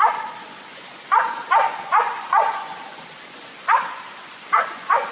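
Squirrel dog barking treed, about ten short, sharp barks in irregular runs with a pause of about a second midway: the dog is announcing a squirrel up a tree.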